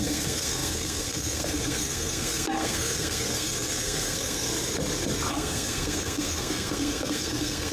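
Chopped tomatoes, peppers and onions sizzling in a large aluminium pot, stirred with a metal ladle that scrapes and knocks against the pot a few times, most sharply about two and a half seconds in.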